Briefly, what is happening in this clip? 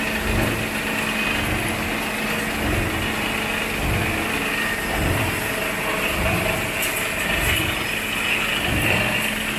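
Plastic-bag shredding machine running: a spiked drum turning on a chain drive.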